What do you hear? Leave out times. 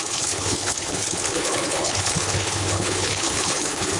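Steady hiss of a kitchen at a lit gas stove with the chimney exhaust fan running, flecked with faint crackling.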